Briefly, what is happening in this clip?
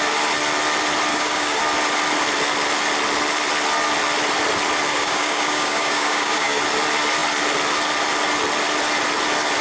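Push lawn mower's Briggs & Stratton Classic single-cylinder engine running steadily while mowing grass, its crankcase filled with peanut oil instead of motor oil.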